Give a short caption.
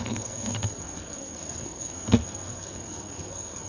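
Insects chirping in a steady, high-pitched chorus.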